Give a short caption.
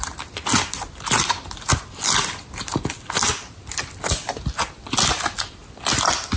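Glossy slime being pressed, pulled out of the cells of a plastic tray and squished together by hand.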